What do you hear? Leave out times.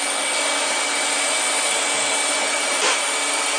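TIG welding stainless steel, under a steady blower hiss with a constant high whine.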